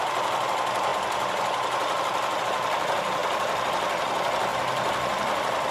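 Willpex WP653 household sewing machine running steadily at speed, stitching the final side of a four-step buttonhole.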